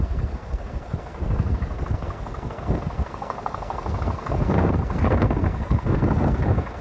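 Wind buffeting the microphone, swelling in gusts about two thirds of the way through, over the low steady run of a Scania R500 truck's diesel engine idling.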